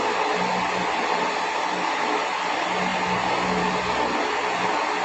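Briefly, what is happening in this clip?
Electric fan running with a steady hum.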